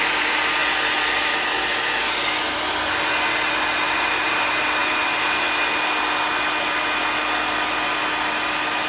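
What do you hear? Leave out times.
Handheld hair dryer running steadily: a constant rush of air with a steady hum beneath it. The tone of the air shifts now and then as the dryer is moved and angled over the wet canvas.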